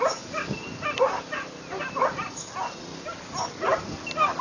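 Dogs yelping and barking excitedly in quick, repeated high-pitched calls, several each second, the way waiting dogs do while another dog chases the lure.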